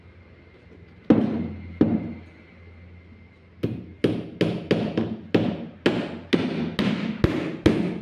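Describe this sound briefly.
A hammer nailing timber formwork boards together.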